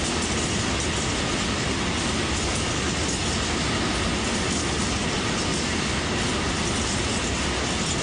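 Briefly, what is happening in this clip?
Train running on the track: a steady, loud rumble of wheels on rail.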